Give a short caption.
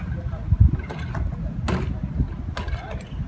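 BMX bike rolling on concrete with a low tyre rumble, and a few sharp clicks.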